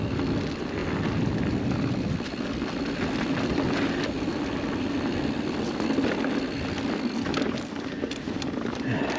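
Mountain bike rolling fast down hard-packed dirt singletrack: a steady rush of tyre noise and wind on the camera microphone. Near the end comes a run of sharp clicks and rattles from the bike.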